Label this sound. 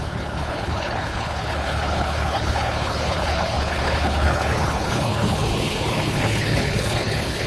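tractor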